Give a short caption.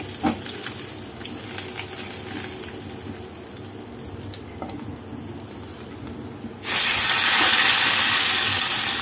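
Tangra fish frying in mustard oil in a kadai: a steady sizzle with occasional sharp taps of the spatula against the pan as the fried fish are lifted out. The sizzle fades slowly.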